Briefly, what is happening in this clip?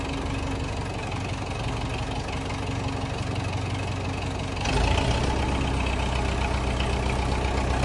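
Zetor 6718 tractor's diesel engine running at idle, with a few brief swells in level.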